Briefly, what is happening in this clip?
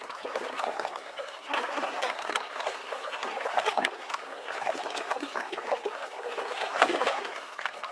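Small waves lapping and rippling on open water, a quiet, uneven wash with many little splashes.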